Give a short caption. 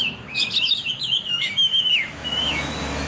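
Oriental magpie-robin (kacer) singing.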